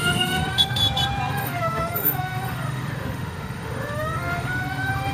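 Wailing siren sweeping slowly up and down in pitch, over a steady low engine rumble.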